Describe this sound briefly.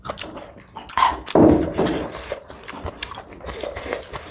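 Two people chewing and biting food eaten by hand, close to the microphone: irregular wet mouth clicks and smacks.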